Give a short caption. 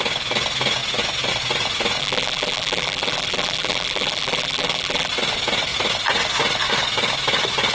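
Model six-cylinder radial engine running fast on compressed air, a steady high-pitched whine and hiss without any change in speed.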